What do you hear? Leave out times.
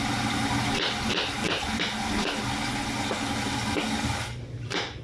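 Kitchen knife slicing onions on a wooden cutting board.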